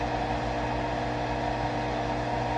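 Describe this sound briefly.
Steady hum of running reef-aquarium equipment: several constant tones over a faint hiss, with no change throughout.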